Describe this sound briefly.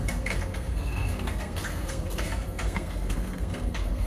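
Many mice scurrying over a wire-mesh cage trap and the tiled floor around it, their claws making a continuous patter of small clicks and scratches, with a few faint squeaks.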